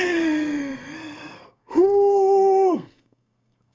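A person's drawn-out non-word vocal reaction. First a breathy exclamation falling in pitch, then, about two seconds in, a loud held note lasting about a second.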